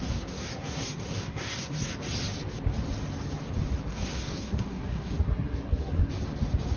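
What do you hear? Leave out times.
Hand scrubbing stripped wood: first a pad rubbed steadily over a drawer's bare interior.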